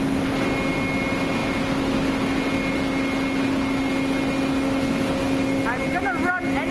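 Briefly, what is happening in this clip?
Seawater washing across a ship's working deck in high seas, over the steady hum of the vessel's machinery.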